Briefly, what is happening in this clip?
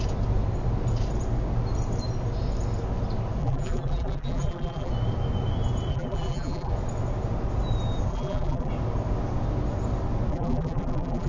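Steady low background hum with small birds chirping faintly here and there throughout.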